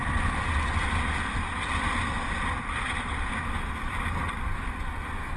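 Steady wind noise buffeting a helmet-mounted camera's microphone at racing speed on a bicycle, a low rumble with no distinct events.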